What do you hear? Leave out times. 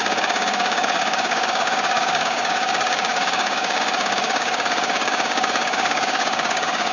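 Amaya 16-needle commercial embroidery machine stitching at speed.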